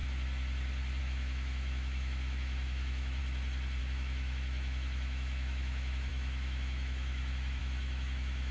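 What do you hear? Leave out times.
Rollback tow truck's engine idling steadily with a deep, even hum while its hydraulic bed tilts back.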